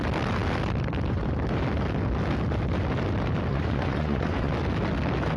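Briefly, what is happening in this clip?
Steady rush of wind buffeting the microphone on a moving motorcycle, with the bike's engine and road noise mixed in underneath.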